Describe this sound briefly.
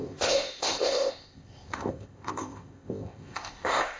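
Cordless drill driving wood screws up into a chair's wooden seat, run in many short bursts with pauses between them.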